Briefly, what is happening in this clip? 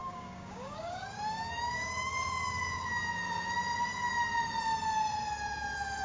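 Fire engine siren wailing.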